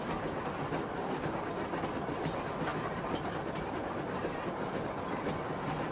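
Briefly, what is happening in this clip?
Train running sound.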